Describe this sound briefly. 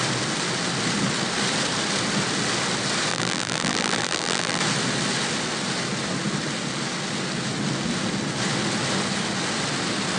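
Heavy rain hitting a moving car's windshield and roof, heard from inside the cabin, over the steady running of the car. The noise stays steady throughout.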